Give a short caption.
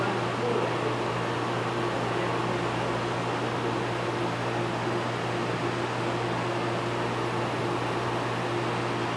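Steady mechanical hum under an even rushing noise, the sound of aquarium pumps and fans running continuously.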